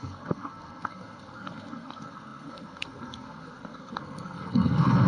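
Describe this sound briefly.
Scuba diver breathing through a regulator.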